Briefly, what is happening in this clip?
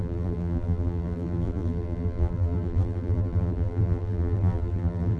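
Steady drone of an ATR 72-600's Pratt & Whitney PW127 turboprop engines and propellers heard from inside the cabin while taxiing at low power. It is a deep rumble with a steady hum on top, and occasional light knocks.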